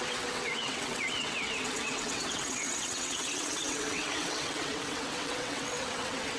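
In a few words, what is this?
rain and birds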